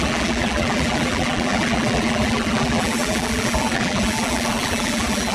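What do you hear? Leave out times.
Band sawmill running and sawing through a teak log: a steady machine hum under the dense hiss of the blade in the wood.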